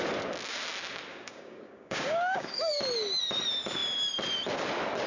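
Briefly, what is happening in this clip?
Consumer firework cake firing in a fast series of pops and crackling bursts.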